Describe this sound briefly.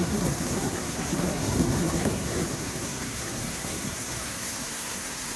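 Steady rain falling.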